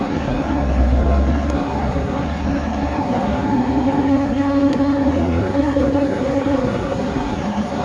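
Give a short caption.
Steady electrical hum of a powered-up Haas VF-6/40 CNC vertical machining center standing idle, several steady tones over a hiss.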